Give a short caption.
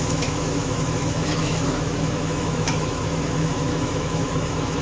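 Zucchini and cherry tomatoes sizzling faintly in a frying pan over a steady low hum, with a few light clicks and taps as pieces are lifted from the pan onto a plate.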